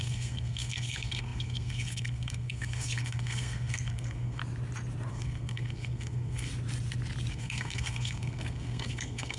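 Light clicks, taps and rustles of hands handling thin speaker wires, crimp connectors and a plastic A-pillar trim cover, with one sharper click about seven and a half seconds in. A steady low hum runs underneath.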